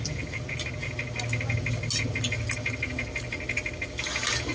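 Eating sounds: a metal spoon clicking a few times against a plate, with chewing, over a low steady hum.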